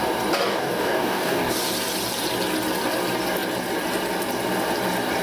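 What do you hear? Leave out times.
Upma bajji deep-frying in a wide iron kadai of hot oil: a steady sizzle and bubbling.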